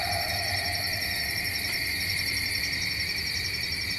Edward G Bevan Fish and Wildlife Management Area, Millville, NJ, USA - distant coyote
A coyote soloed in the distance as I observed the Perseid meteor shower. (fostex fr-2le; at3032)
12 August 2009, 02:00